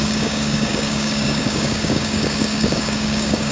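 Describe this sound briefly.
Forestry bucket truck's engine and hydraulics running as the aerial boom is raised.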